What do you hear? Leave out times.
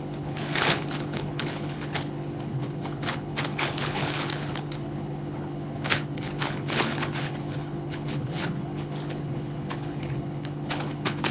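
A thin plastic shopping bag rustling and crinkling in short, irregular bursts as a kitten pushes its head and body into it, over a steady low hum.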